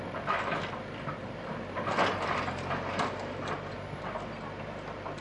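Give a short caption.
Excavator-mounted hydraulic breaker hammering rock with rapid, even blows.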